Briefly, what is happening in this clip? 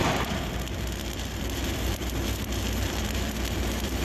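Stick welding arc running overhead: an E7018 5/32-inch rod burning steadily at about 140 amps on a Miller CST 280 inverter. It makes a continuous frying crackle with a few louder pops spread through.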